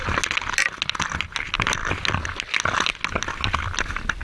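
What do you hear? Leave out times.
Water splashing and sloshing against a GoPro's waterproof housing at the sea surface.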